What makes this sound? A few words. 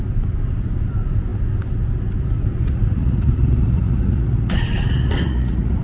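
road traffic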